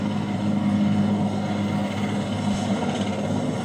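A steady low hum over an even background hiss.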